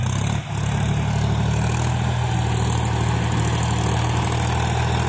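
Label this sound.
tractor engine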